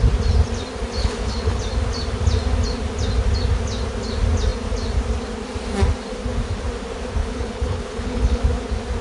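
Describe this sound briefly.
A honey bee colony buzzing in a steady, many-voiced drone around an opened hive as its frames are shaken out.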